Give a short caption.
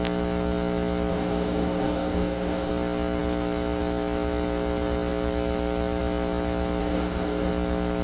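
Steady electrical mains hum over a faint hiss, unchanging throughout.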